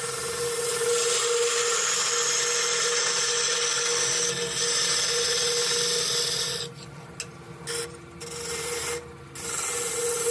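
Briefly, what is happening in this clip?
Wood lathe running with a steady hum while a hand-held turning tool cuts a spinning spindle of dry tea tree (melaleuca) wood. The cutting makes a hissing, rasping sound in several long passes, with brief pauses as the tool is eased off the wood.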